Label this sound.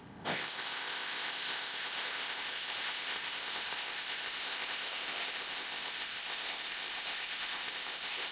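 welding arc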